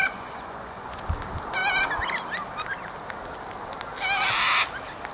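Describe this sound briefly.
Galahs calling while feeding.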